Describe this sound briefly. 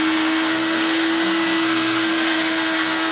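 Countertop blender motor running steadily at one speed, grinding onion, garlic, ginger, shallots and lemongrass with water into a wet spice paste.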